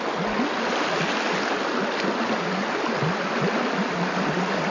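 Shallow river flowing over a gravel bed: a steady rush of running water.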